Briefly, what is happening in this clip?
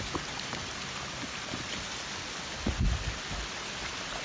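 Small low-flow waterfall splashing onto rocks into a shallow pool, a steady hiss of falling water with small splashes and clicks.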